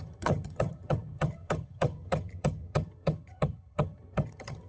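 Claw hammer driving a roofing nail into the nailing strip of a vinyl siding panel: a run of about fourteen quick strikes, about three a second, stopping about four and a half seconds in.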